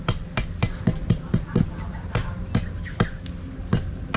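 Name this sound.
machete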